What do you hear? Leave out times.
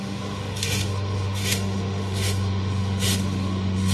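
Heated engraving tip of a hot wire foam cutter scratching short strokes into high-density foam board to carve brick courses.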